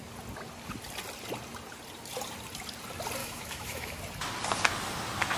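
Swimming-pool water splashing and lapping around a swimmer's kicking legs. It is muffled for most of the time, with a few sharper small splashes near the end.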